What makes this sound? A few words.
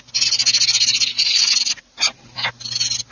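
marker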